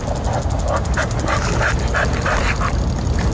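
A dog panting in short, quick breaths, a few to the second, for about two and a half seconds.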